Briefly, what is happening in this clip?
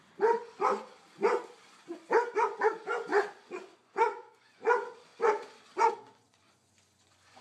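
A retriever barking again and again at a remote-control toy car, in quick runs of short barks.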